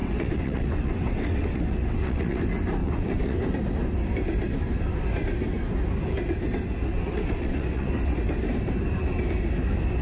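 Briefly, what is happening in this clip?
Freight train cars rolling past, a loud, steady run of steel wheels on the rails with many small clicks. The sound holds level throughout.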